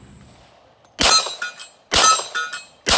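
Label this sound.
pistol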